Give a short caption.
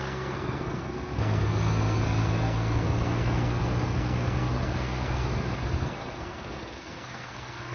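Swaraj tractor's diesel engine running steadily while the tractor is driven along a road, heard from the driver's seat.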